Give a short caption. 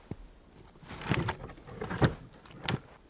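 Firewood being unloaded from a sled: split logs knocking against each other and thudding down onto snow, several separate sharp wooden knocks with rustling between them.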